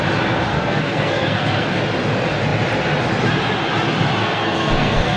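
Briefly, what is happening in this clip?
Steady background noise of a football stadium crowd.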